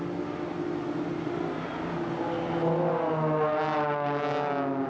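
Several Extra 300 aerobatic planes' piston engines and propellers droning together as the formation flies past. The engine note bends up and down in pitch over the second half.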